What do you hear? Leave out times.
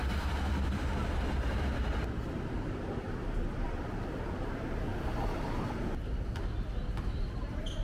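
Busy city road traffic: cars and double-decker buses passing.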